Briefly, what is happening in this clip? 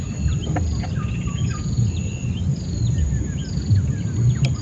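Riverside ambience.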